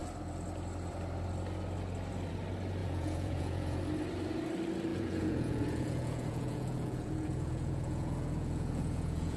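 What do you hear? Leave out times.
Kato HD512E crawler excavator's diesel engine running with a steady low drone.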